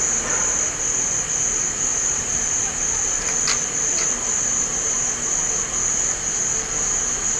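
Crickets chirping in a continuous high-pitched trill, with a faint click or two a little before the middle.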